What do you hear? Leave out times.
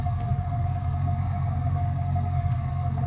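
Cessna 172's piston engine and propeller droning steadily, heard inside the cabin in flight, with a thin steady high tone above the low drone.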